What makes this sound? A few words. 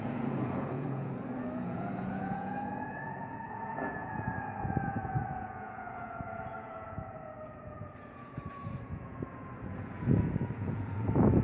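siren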